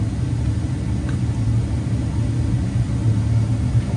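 Steady low mechanical rumble, like an engine or machine running, with a faint click about a second in.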